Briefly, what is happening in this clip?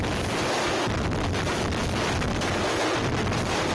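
A group of thappu frame drums beaten with sticks, loud enough to overload the recording into a continuous distorted wash with no separate strokes standing out.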